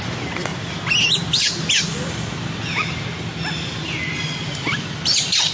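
Baby macaque giving a string of short, high-pitched squeals, with one longer falling whine about four seconds in and the loudest cries about one and a half seconds in and again near the end: distress cries of an infant being held off from nursing.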